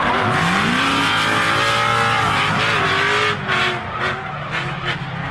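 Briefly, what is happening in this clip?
Drift cars sliding past one after another. Their engines rev up and down in repeated rising and falling sweeps over continuous tyre squeal and skidding.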